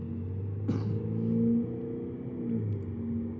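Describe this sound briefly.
A motor vehicle's engine running.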